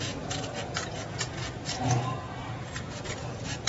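Scissors snipping through folded butter paper (parchment), a series of short, irregular cuts.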